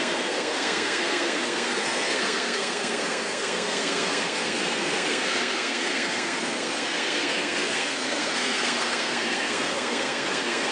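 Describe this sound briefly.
Freight train of Ecco-Box container wagons rolling past close by: a steady, loud rumble and clatter of steel wheels on the rails.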